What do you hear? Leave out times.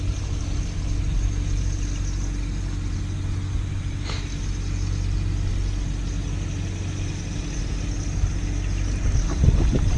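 A motor running steadily with a low, even hum.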